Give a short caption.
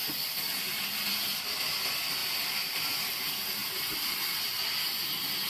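Large vertical band saw running and cutting through log sections.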